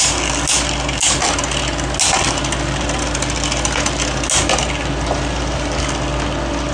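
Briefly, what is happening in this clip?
Beyblade Burst Turbo tops Brutal Lúinor and Geist Fafnir spinning in a plastic Beystadium, knocking together with sharp plastic clacks.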